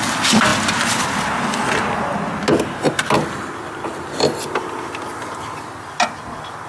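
A handful of separate clicks and knocks, about five over several seconds, as a bolt and metal mounting parts are handled and fitted by hand. A faint rustling hiss fades away over the first couple of seconds.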